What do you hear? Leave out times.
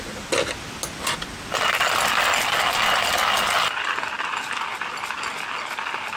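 Camp coffee gear being handled on a metal camp table: sharp clinks and clacks from a hand coffee grinder's parts, a drip-bag holder and a metal mug.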